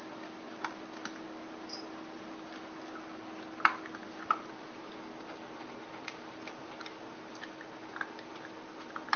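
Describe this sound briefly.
A puppy eating dry kibble from a bowl: faint, irregular crunches and clicks as it chews, over a low steady hum.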